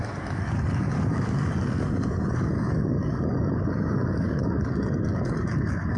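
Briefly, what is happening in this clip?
Steady road noise of a vehicle moving at speed through traffic: engine and tyres on tarmac with rushing air.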